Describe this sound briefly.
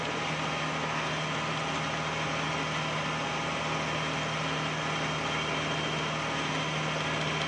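Rice combine harvester's engine running steadily as the machine drives along, heard from the operator's seat: a constant low drone with an even mechanical hum above it.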